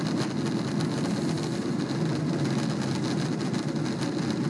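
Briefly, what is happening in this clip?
Steady, loud drone of an aircraft's engine and rushing air heard inside the cockpit, climbing out just after takeoff.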